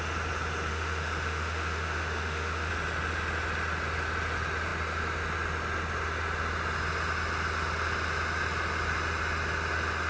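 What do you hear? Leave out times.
Robin DR400 light aircraft's piston engine and propeller in cruise, heard inside the cabin.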